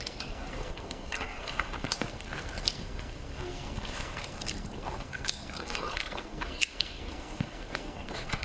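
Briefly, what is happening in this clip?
Close-miked eating sounds: chewing and small wet mouth clicks, with soft bread being pulled apart, over a low steady hum.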